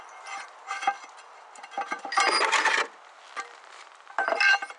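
A heavy steel final-drive cover on an excavator track drive being worked off its housing by hand: short scraping and knocking bursts of metal against metal, with a rag rubbing on the casting. The loudest scrape comes about halfway through.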